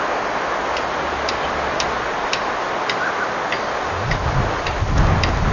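Light, sharp ticking, about two clicks a second and a little uneven, over a steady hiss; a low rumble comes in about halfway through.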